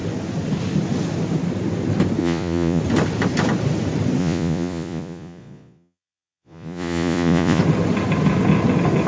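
A noisy storm-and-surf sound bed, like rumbling thunder over breaking waves, that closes one podcast episode and fades out about five and a half seconds in. After about a second of dead silence it starts again as the next episode's opening.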